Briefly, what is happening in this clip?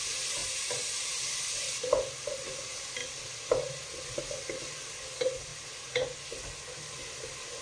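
Chopped tomatoes sizzling as they fry in hot oil with onions and ginger-garlic paste in a pot, stirred with a wooden spoon that knocks against the pot now and then.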